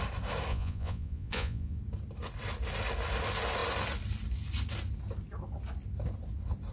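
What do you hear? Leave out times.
Handling noise from a canvas sneaker in a tissue-lined cardboard shoebox as it is turned and its laces are pulled.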